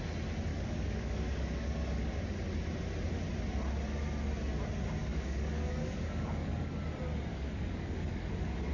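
Toyota forklift's engine running steadily with an even low rumble while it maneuvers a load.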